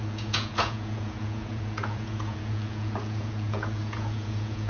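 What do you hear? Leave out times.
Sea cucumber adobo simmering in a wok on a gas stove.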